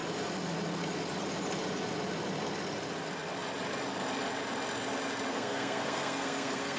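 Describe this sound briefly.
Trennjaeger VCT400HA heavy-duty circular cold saw running and cutting through metal stock under coolant.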